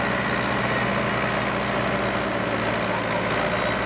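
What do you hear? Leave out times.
Small Massey Ferguson tractor's engine running hard and steady under load as it pulls a weighted sled.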